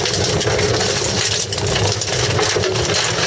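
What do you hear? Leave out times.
Mazda Demio engine running hard under load, heard from inside the cabin, with loose gravel crunching and rattling against the car's underside as it is driven on a dirt course. The noise is loud and steady throughout.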